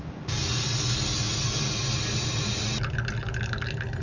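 Water running from a faucet-mounted water filter into a paper drip-bag coffee filter set in a stainless tumbler, a steady splashing stream that starts about half a second in and changes in tone about three seconds in.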